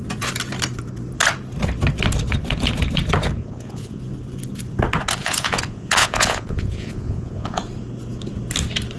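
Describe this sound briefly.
Irregular clicks, taps and knocks of Headway LiFePO4 cylindrical cells and their plastic cell holders being worked apart and handled by hand, over a faint low steady hum.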